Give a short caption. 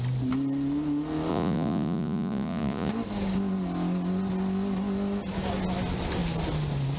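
Peugeot 205 GTI rally car's four-cylinder engine driven hard, heard from inside the cabin: its pitch repeatedly climbs and drops back with gear changes and lifting for corners.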